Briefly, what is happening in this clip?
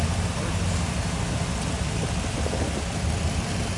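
A car engine running, a steady low rumble.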